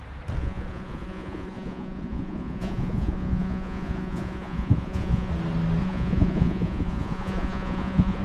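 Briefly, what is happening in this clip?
Road traffic.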